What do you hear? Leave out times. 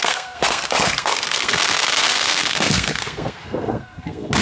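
Aerial consumer fireworks going off in quick succession.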